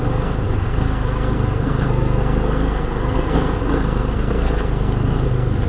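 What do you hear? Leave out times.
Yezdi Scrambler's single-cylinder engine running steadily while the motorcycle is ridden, with wind rush over the microphone.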